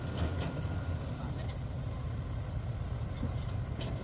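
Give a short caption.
Diesel engines of an excavator and a dump truck running steadily at a dig site, a low even rumble with a few faint knocks.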